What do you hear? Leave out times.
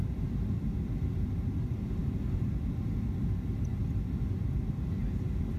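Jet airliner cabin noise from a window seat beside the engine on approach: a steady, low rumble of engine and airflow that does not change.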